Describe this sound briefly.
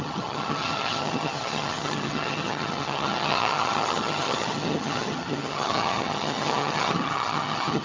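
Handley Page Victor K2's four Rolls-Royce Conway turbofan engines running steadily with a high whine as the jet taxies slowly.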